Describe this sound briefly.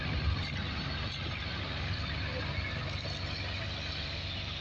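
Farm tractor engines running steadily under load as two tractors haul a heavily loaded sugarcane trailer.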